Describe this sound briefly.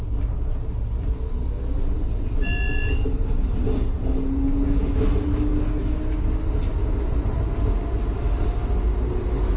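HermeLijn tram running on street track, heard from inside the cab: a steady low rumble with a faint whine that glides slowly up and down in pitch.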